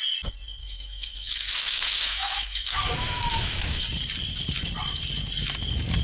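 Night insects chirring steadily in high tones, joined about one and a half seconds in by crackling and rustling noises that grow denser from about three seconds.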